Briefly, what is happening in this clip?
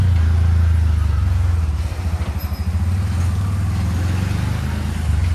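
CNG auto-rickshaw engine running as the vehicle drives along, heard from inside the open passenger cabin: a steady low drone that swells several times as the throttle is opened.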